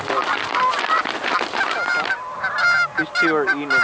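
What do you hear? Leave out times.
A flock of Canada geese honking as it flies in.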